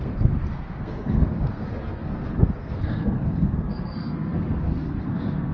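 Wind buffeting the microphone in a low, steady rumble, under the faint rubbing of a microfiber towel being wiped over a car's waxed rear glass. A brief high squeak about three and a half seconds in.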